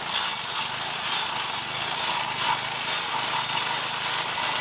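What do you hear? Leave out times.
Briggs & Stratton 4.5 hp vertical-shaft engine on an edger converted to a stump grinder, running under load while its 10-inch carbide-tipped blade grinds into a hard mulberry stump: a loud, continuous grinding over the engine's hum.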